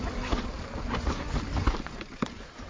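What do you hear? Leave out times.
Giant Reign full-suspension mountain bike rolling over sandstone slickrock.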